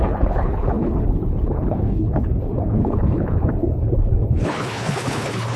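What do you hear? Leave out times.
Muffled underwater ambience: a low, dull rumble of moving water with faint gurgles and ticks.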